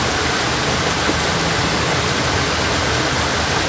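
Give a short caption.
Steady rushing of flowing water, an even unbroken hiss.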